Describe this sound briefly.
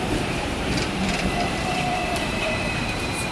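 Hong Kong double-decker tram running along its track, heard from inside: a steady rumble of wheels and running gear on the rails.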